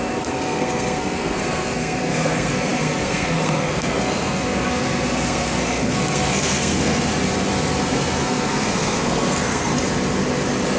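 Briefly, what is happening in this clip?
Aquarium pump and filter equipment running: a steady hum over a hiss of moving water.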